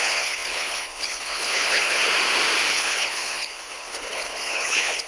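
Small waves washing up on the beach: a hissing wash that swells for about three seconds, eases, and then builds again near the end.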